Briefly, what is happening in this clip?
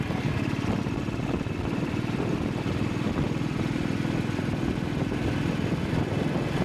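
BSA WM20 motorcycle's single-cylinder side-valve engine running on the move, over a steady rush of wind and tyre noise on the wet road.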